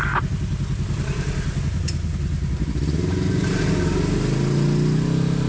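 Side-by-side UTV engine heard from inside the cab, pulsing at low speed on a rocky trail, then revving up about two and a half seconds in and holding the higher pitch.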